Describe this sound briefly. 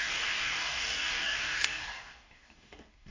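Handheld electric heat gun blowing steadily while shrinking heat-shrink sleeving over cable terminals.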